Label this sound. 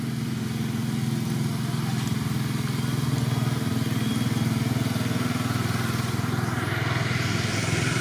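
engine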